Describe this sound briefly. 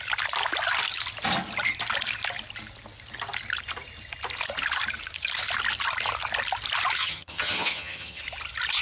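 Water sloshing and splashing in a stainless steel basin as hands rub and wash raw chicken leg quarters, with water dribbling off the pieces as they are lifted out.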